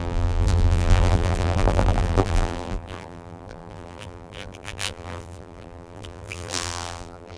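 Rustling noise with a low rumble, then, after a drop, a handful of sharp clicks in quick succession and a short breathy hiss near the end.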